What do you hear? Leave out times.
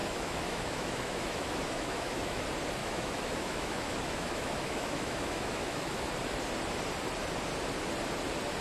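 Steady, even rushing outdoor noise with no distinct calls or knocks, and a faint high steady tone above it.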